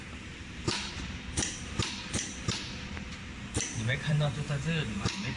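Sharp clacks, about eight of them at irregular spacing, with faint low speech about four seconds in.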